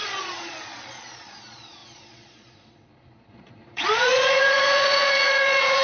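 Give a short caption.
Handheld trim router running at full speed with a steady high whine while trimming the edge of a cast epoxy resin tabletop.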